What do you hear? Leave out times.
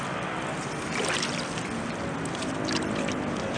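Shallow lake water sloshing and splashing around rubber boots and a shovel blade as a plant is pushed into the muddy bottom, with a few light clicks.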